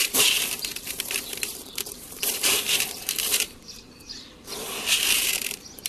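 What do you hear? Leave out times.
Handfuls of plastic airsoft BBs rattling and clicking in a plastic bucket and against the metal tip of a Yoshimura RS-3 motorcycle muffler as they are pushed into the exhaust outlet. The noise comes in spells.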